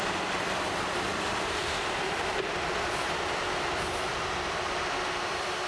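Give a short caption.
Running noise inside an R68 subway car: a steady rumble and rattle of wheels on track as the train slows into a station.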